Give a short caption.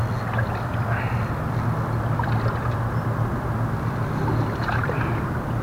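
A steady low hum under a faint, even wash of water noise around a small fishing boat, with a few faint ticks scattered through it.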